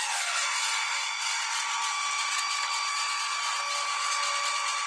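Small electric water pump in a model fire boat running with a steady whine, together with the hiss of water jets from its monitor cannons. A single sharp click near the end.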